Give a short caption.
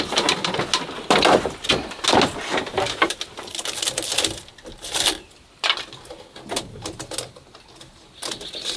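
Intermittent handling sounds of bamboo and rattan: knocks, clatter and rustling in separate bursts with quiet gaps between, starting with a pole working in the water as a bamboo raft is pushed along.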